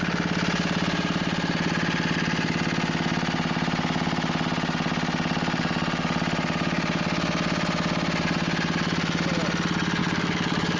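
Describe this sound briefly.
W 239 air-cooled single-cylinder engine running steadily at an even speed on a test stand.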